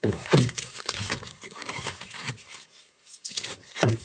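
Irregular crinkling and rustling handling noise with small crackles, in two spells with a short lull about three seconds in.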